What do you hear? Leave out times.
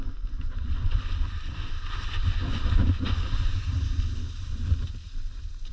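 Wind buffeting a body-worn action camera's microphone.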